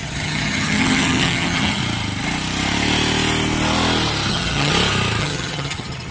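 Royal Enfield Himalayan's single-cylinder engine revved while the bike stands, its pitch rising and falling about three times before dropping back toward idle. A short rushing noise comes just before the end.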